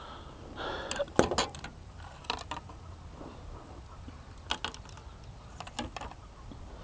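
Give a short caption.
Clicks and knocks of fishing rods and spinning reels being handled on a boat's deck: scattered sharp clatters.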